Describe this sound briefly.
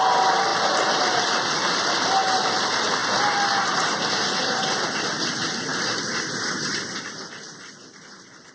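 Applause from a room of people celebrating the capsule's splashdown.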